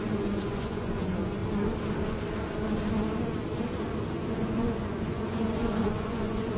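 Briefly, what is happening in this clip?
Honeybees flying at a hive entrance, many wings together making a steady, continuous buzzing hum.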